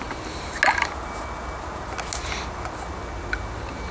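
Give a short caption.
A small metal part in wooden tongs dipped into glass jars of liquid: a series of short, sharp clicks, drips and small splashes, about eight in all.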